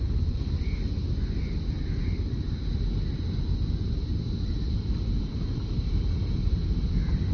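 Steady low rumble of a train approaching in the distance: steam locomotive B2B 213 with its coaches, pushed by a diesel at the rear. A few faint bird chirps come and go, over a thin steady high whine.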